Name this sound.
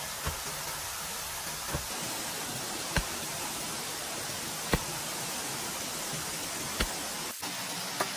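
knocks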